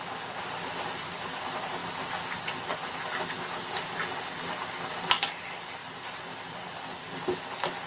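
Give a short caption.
Tomato scrambled eggs sizzling steadily in a frying pan on a tabletop burner.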